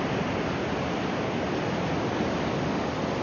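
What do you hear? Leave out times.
Pacific Ocean surf breaking on a sand-and-pebble beach, a steady wash of waves.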